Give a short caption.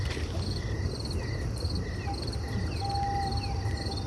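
Forest ambience.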